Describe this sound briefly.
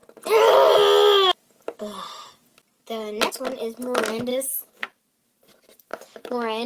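A young girl's voice making wordless cries and exclamations.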